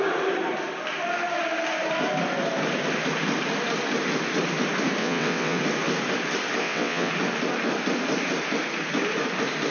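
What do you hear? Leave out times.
Several men's voices talking loudly over one another close by in a basketball team huddle, ringing in a large gym hall.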